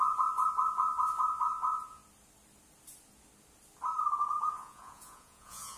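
Zebra dove (perkutut) cooing: a fast run of high, pulsed coos, about six notes a second, then a second shorter phrase about four seconds in. Its high, shrill coo is the 'screaming' (menjerit) style that keepers prize.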